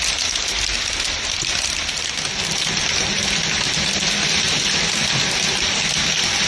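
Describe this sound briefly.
Steady rain falling on garden foliage and grass, a dense patter of separate drops.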